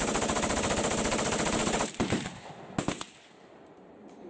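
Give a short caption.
Several machine guns firing full-auto at once.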